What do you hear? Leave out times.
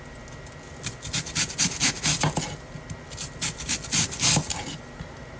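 Chef's knife slicing a peeled onion into rings on a wooden cutting board: crisp cuts through the onion, each ending in a knock of the blade on the wood, in irregular runs of several strokes with short pauses between.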